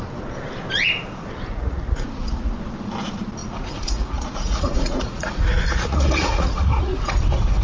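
Husky and Chihuahua play-wrestling on an elevated mesh dog bed: a short high yelp about half a second in, low dog vocal sounds, then heavier scuffling and bumping on the bed in the last few seconds.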